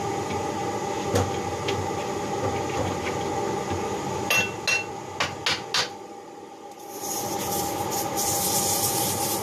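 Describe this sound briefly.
Steady hum of the gas burners heating the Babbitt melting pots.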